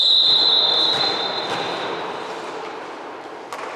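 Referee's whistle blowing one long, steady high blast that fades away over about two seconds in the gym hall: the referee's signal for play to restart with the serve.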